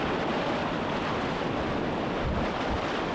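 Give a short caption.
River whitewater rushing steadily, heard from a kayak in the rapid.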